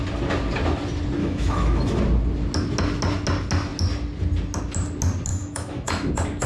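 Hammer tapping a roll pin into a pin from an AMF 82-30 pinsetter's front roller assembly: sharp metal strikes with a ringing tone, starting about three seconds in at roughly three a second, then a quicker run of taps.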